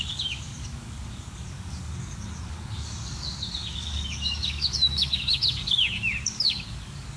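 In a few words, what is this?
songbird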